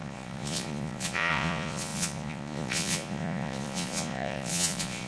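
Fresh coriander being cut by hand: a few short, crisp snips at uneven intervals, the loudest about one and a half seconds in.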